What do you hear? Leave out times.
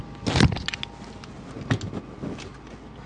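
Steel transmission shafts and gears of a 1972 Yamaha 250 MX being picked up and handled over the aluminium crankcase half: a few separate metal clicks and knocks.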